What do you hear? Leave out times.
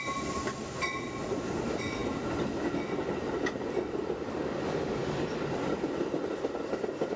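Metra bi-level commuter train running in past the platform, cab car first.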